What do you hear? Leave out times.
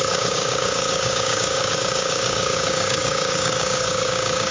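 Model steam locomotive chassis running on the bench, fed through a hose: a fast, steady exhaust beat and clatter from its cylinders and valve gear, with a steady whine over it.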